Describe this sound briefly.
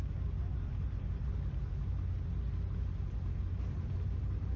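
Modern Hemi V8 drag cars at the strip.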